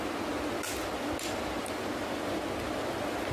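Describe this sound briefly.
Pencil on drawing paper.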